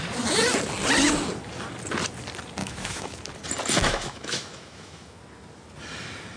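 Suitcase zipper pulled in a run of quick rasping strokes, then one sharp thump about three and a half seconds in as the suitcase lid comes down.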